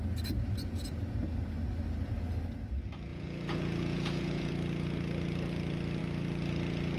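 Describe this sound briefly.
Hydraulic excavator's diesel engine running under load, heard from inside the cab as a deep, steady rumble with scattered sharp clicks and knocks.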